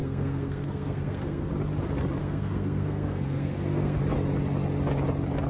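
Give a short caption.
Jet ski engine running at speed, a steady drone with rushing water and wind on the microphone; the engine note dips and shifts pitch briefly a few times as the throttle changes.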